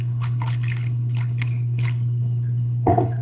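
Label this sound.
pouring, dishes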